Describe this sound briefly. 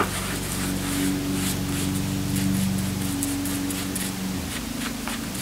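Foam brush spreading wet Mod Podge in long top-to-bottom strokes over a hardback book cover: faint, repeated soft scratchy strokes, over a steady low hum.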